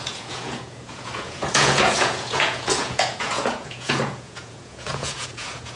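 Paper crackling and rustling in a run of short sharp bursts, loudest about one and a half seconds in, as a folded pregnancy-test instruction leaflet is handled and opened out.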